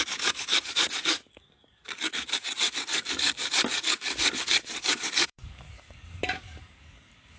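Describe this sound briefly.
Rapid rasping strokes of food being grated on a metal box grater.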